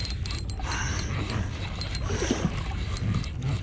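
Spinning reel being cranked in against a heavy fish, over wind rumbling on the microphone and water moving around the boat.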